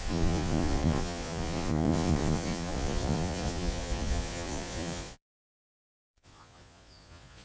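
Thunder rolling over steady heavy rain, with the loudest rumbles about half a second and two seconds in. It cuts off suddenly after about five seconds. After a second of silence there is only a faint, quiet background.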